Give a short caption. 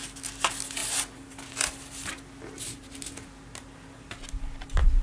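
Paper, card and plastic being handled on a cutting mat: a run of short rustles and swishes with scattered light taps and a few soft thumps, as an artwork is slid into a clear sleeve and fitted with corner protectors. A faint steady hum runs underneath.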